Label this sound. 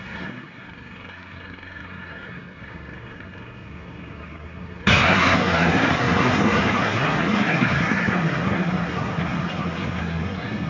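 vehicle engine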